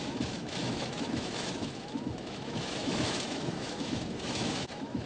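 Hurricane-force onshore wind driving heavy rain: a steady rush of wind and rain that swells into a strong gust about two and a half seconds in and eases suddenly near the end.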